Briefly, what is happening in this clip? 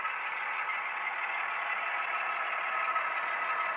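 Class 08 diesel shunter engine sound from an ESU LokSound decoder sound file, played through a model locomotive's small onboard speaker as the loco works a train of wagons, with almost no bass. It grows louder as the loco approaches.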